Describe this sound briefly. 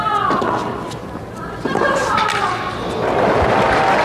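Tennis rally.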